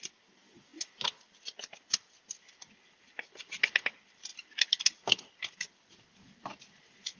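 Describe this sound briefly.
Scissors snipping.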